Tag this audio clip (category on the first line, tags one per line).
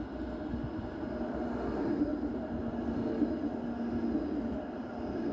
Sound effects > Vehicles
moderate-speed
passing-by
tram
embedded-track
Tampere